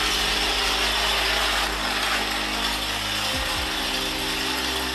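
Small DC motor of a homemade soda-can toy locomotive running steadily, driving its wheels through pulleys as it rolls across a tile floor.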